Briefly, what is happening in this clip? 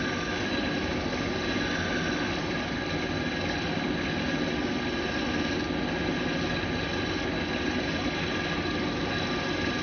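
Spindle sander running while a wooden axe handle is pressed by hand against its sanding drum and shaped. The sound is steady.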